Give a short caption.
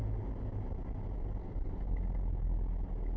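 Road and engine rumble of traffic recorded from inside a moving car by a dashcam.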